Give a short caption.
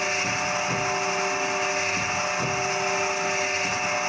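Vertical cylinder honing machine running with its hone in an engine block's cylinder bore: a steady, loud mechanical whine and hiss.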